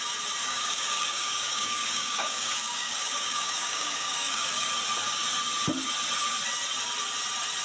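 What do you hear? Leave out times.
Sawmill band saw running steadily and ripping small sengon (albizia) logs into boards: a continuous high whine and hiss of the blade in the wood. A few sharp knocks of timber come through it.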